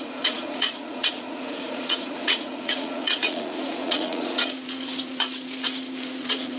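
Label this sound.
wok ladle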